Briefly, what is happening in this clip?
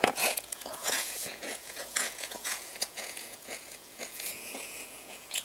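Crunchy Triscuit woven wheat crackers being bitten and chewed.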